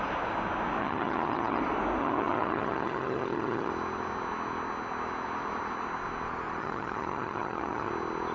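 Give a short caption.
Jet airliner arriving to land, its engines a steady rushing roar that slowly fades.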